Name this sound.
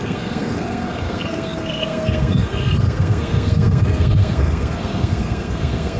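insects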